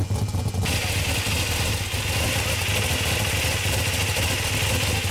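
Supercharged V8 of a 1941 Willys blown gasser idling with a steady deep rumble.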